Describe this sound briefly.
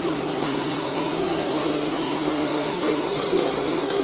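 Gasoline engine of a Wood-Mizer LX55 band sawmill running under load as its band blade cuts through a large poplar log.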